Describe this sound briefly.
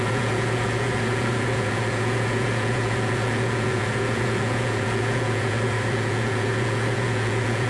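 Diamond DA40 light aircraft's engine and propeller droning steadily in cruise, heard from the cockpit.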